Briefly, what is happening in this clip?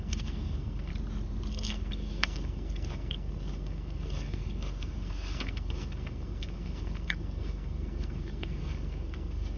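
Close-up chewing and crunching of a mouthful of chicken Caesar salad, crisp romaine lettuce crackling with scattered small clicks, over a faint low steady hum.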